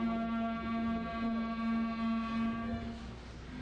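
A clarinet trio holds a long final chord, steady and sustained, and cuts off together about three seconds in.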